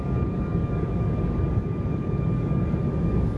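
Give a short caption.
Jet airliner cabin noise: a steady, even rumble of engines and rushing air, with a faint steady whine at a few fixed pitches over it.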